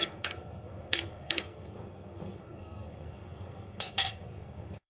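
A spoon clinking against a ceramic plate of sardines in tomato sauce: seven sharp taps in three groups, two near the start, three around a second in and two at about four seconds.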